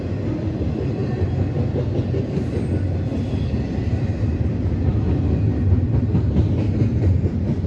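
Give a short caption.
CSX intermodal freight train's cars rolling past at close range: steady rumble and clatter of steel wheels over the rails.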